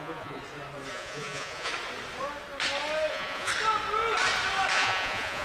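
Ice hockey rink sound during live play: faint voices echo through the arena, and about four sharp cracks of sticks striking the puck or the puck hitting the boards ring out in the second half.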